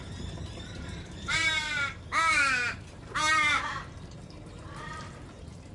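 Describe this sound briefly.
A recently fledged Australian raven begging with wailing calls.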